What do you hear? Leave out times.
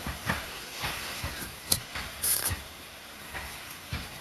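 A machete blade shaving and whittling a thin wooden stick: irregular light scrapes and taps.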